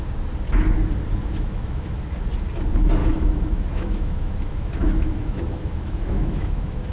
This is the sound of the black Hebridean sheep rams kept at Rayrigg Hall, eating hay out of their trough and clanging their horns on the metal as they do so. Hebridean sheep are small, hardy, and wild. They are one of the breeds closely related to the primitive, pre-domesticated wild sheep. Originally concentrated on St Kilda, (a Western archipelago 40 sea miles from Scotland's most westerly isles) The Black Hebridean sheep became a favourite park animal amongst the gentry of Cumbria, who favoured them for their hardiness and exotic, multi-horned appearance. Some of the rams appear to have six horns, and they are a beautiful, very dark brown/black colour. Their fleece is characterful and hardy, like the sheep. You can't record them whilst physically being present, as they are deeply suspicious of humans that aren't their shepherd, so to make this recording I buried my recorder in their hay.